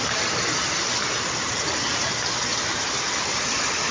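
Water running down the steps of a small tiled ornamental cascade into a shallow pool, a steady, even rush.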